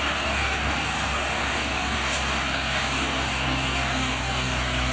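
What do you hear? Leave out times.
Heavy truck's diesel engine idling steadily under a constant hiss.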